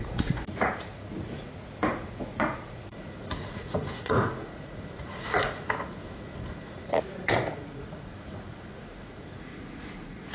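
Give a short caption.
Kitchen knife cutting on a wooden board: a few separate cuts through potatoes.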